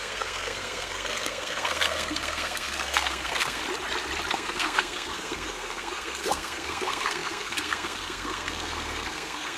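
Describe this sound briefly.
Shallow stream running over rocks, with a few brief splashes from hands and a duck carcass being rinsed in the water.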